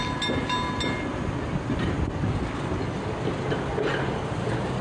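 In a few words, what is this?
level crossing bell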